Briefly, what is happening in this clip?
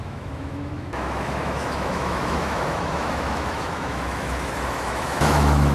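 Street traffic: cars driving past steadily.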